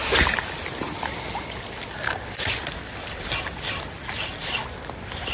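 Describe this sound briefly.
Spinning rod and reel being handled and cranked during a lure retrieve: a few sharp clicks and knocks.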